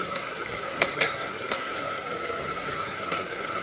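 Wire-mesh skimmer clinking against a ceramic bowl and a pot as potato sticks are scooped out and tipped in: several light clinks, the loudest two about a second in, over a steady hiss with a faint high hum.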